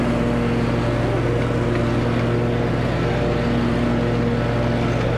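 Snapper Pro walk-behind mower's engine running steadily while mowing grass, a constant drone with no change in speed.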